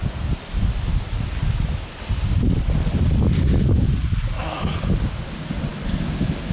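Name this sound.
wind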